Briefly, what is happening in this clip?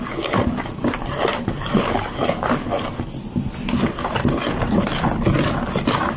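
Wire balloon whisk beating cake batter in a plastic mixing bowl: quick, uneven clicks and scrapes of the wires against the bowl.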